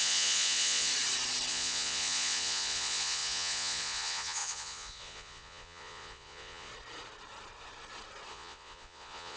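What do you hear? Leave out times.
Turbocharged Toyota Avanza engine pulling at steady high revs.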